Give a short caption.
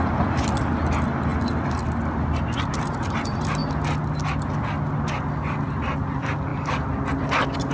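A dog whimpering at intervals.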